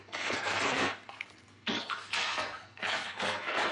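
Plastic packing material crinkling and rustling as it is handled, in several bursts, with a sharper rustle about two seconds in.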